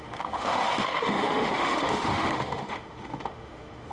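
Ice cubes and crappie dumped out of a drink cooler into a laundry sink: a loud clattering, sliding rush that starts about half a second in and lasts about two and a half seconds.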